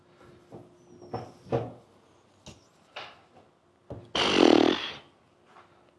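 Plush microfiber drying towel dragged across a wet truck windshield: a few short soft swishes, then one longer, louder rub lasting about a second, past the middle.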